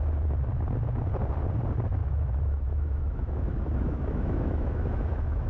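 Wind buffeting the microphone of a camera carried on a paraglider in flight: a loud, steady low rumble.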